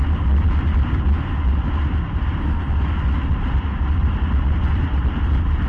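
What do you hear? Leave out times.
Motorcycle riding at highway speed: loud, steady wind buffeting on the microphone, with engine and road noise beneath it.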